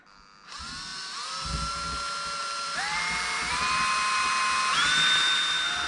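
Small electric drill whining as it bores through a leather handle strip. It starts about a second in, and its pitch climbs in several steps as the speed goes up.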